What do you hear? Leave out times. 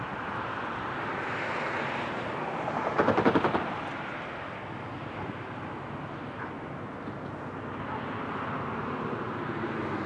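An approaching freight train led by a GE Dash 8-40CW locomotive, its rumble building.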